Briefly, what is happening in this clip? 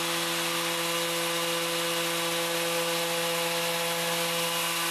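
Electric random orbital sander running steadily on cherry wood, a constant motor whine with a hiss of the pad on the wood.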